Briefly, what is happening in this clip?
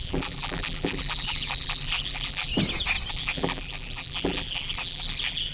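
Outdoor garden ambience of small birds chirping and twittering, with scattered soft taps.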